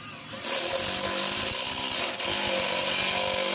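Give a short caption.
Light clicks and knocks of a clamp and wood being handled.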